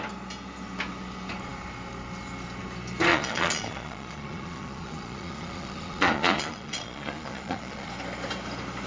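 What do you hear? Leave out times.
Tracked excavator's diesel engine running steadily while its bucket crushes and rips apart a bulldozer's steel body.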